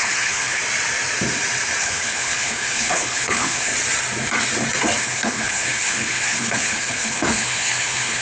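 Metal spoon stirring jiló sautéing in a pot on a gas burner, clinking against the pot about eight times between roughly two and a half and seven and a half seconds in, over a steady hiss.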